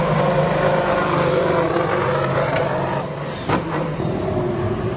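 Formula 1 car's turbocharged V6 hybrid engine running at a steady, held pitch as the car drives along the pit lane, fading about three seconds in. A sharp click comes just before four seconds in.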